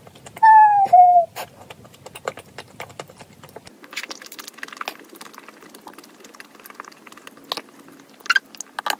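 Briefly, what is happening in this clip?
Close-up mouth sounds of chewing soft, boneless chicken feet in spicy sauce: faint wet smacking and many small clicks.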